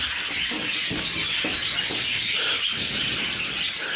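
Many caged canaries and parrots chirping and twittering together in a bird room, a continuous busy chatter of high calls.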